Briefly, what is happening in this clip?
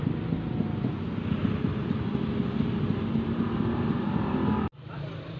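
Motorcycle engine running with surrounding road traffic, heard from a moving motorcycle.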